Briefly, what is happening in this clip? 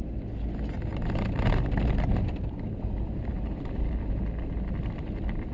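Driving noise of an SUV on a dirt forest road, heard from inside the cab.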